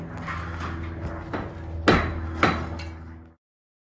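Adjustable steel floor props knocking and clanking as they are set in place: three sharp knocks, the second the loudest, over a steady low hum, all cutting off suddenly near the end.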